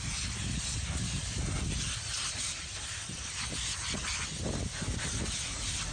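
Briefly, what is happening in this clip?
Steam-wash gun hissing steadily as it jets steam onto a car's bodywork, with a few brief low rumbles.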